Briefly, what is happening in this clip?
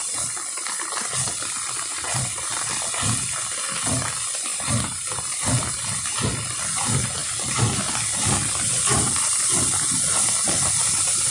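Norfolk & Western J-class 4-8-4 steam locomotive No. 611 passing slowly at close range: a steady hiss of steam over a regular chuffing of its exhaust.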